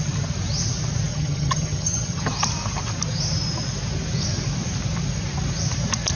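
Steady high-pitched insect drone over a low background rumble, with a few sharp clicks near the end.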